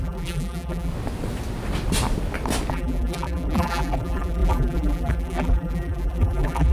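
Handling noise from a phone being moved around: scattered rustles and light knocks, with two sharper knocks in the middle.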